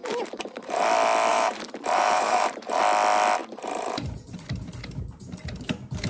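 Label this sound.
sewing machine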